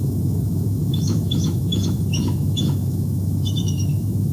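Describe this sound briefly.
A bald eagle calling.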